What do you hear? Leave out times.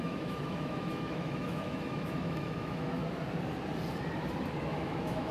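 Buenos Aires Subte Line E metro train pulling out of a station, heard from inside the car: a steady rumble of wheels and running gear.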